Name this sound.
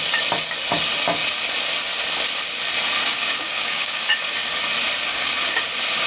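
frying food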